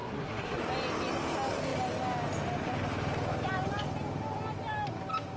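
Indistinct voices over a steady low background rumble, with a few short high squeaks about three and a half and four and a half seconds in.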